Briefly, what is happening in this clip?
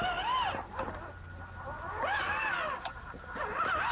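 Electric motor and geared drivetrain of a Traxxas Summit RC truck whining, the pitch rising and falling as the throttle is worked over rough ground.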